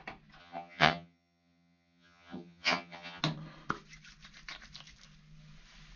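A small jar of hair product being opened and handled, a string of clicks and taps. Then palms rub together and work the product through hair, a soft rustling over the last few seconds.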